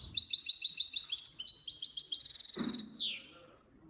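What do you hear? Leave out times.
Songbird chirping in quick high trills.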